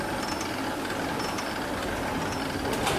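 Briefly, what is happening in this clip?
Factory assembly-line machinery: a steady mechanical din from conveyors and machines, with a few sharp metallic knocks.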